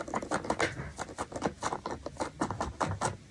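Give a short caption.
Soft crinkling and crackling of a plastic treat bag as a cat paws at it and licks at it.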